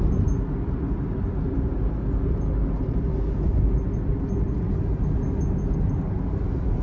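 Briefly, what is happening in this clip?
Steady road and engine noise inside a car's cabin at highway speed on a rain-wet road.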